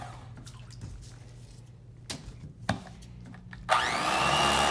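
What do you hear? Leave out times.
Corded electric fillet knife running as it cuts through a perch, switched on and off several times with short pauses between. Each time it starts the motor whines up to speed, and its pitch sags briefly a couple of times while it runs.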